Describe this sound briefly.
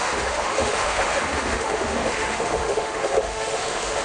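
Water gushing fast from a flexible hose into a plastic water tank, a steady rushing splash. The electric water pump is running, switched on by the float switch hanging at low level.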